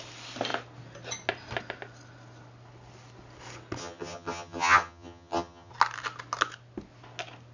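Irregular clicks, taps and short scrapes of craft tools handled on a tabletop as a plastic jar of texture paste is opened and a palette knife picked up, busiest and loudest about four and a half seconds in.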